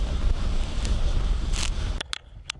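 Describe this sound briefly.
Small boat under way on choppy sea: engine noise and wind buffeting the camera microphone.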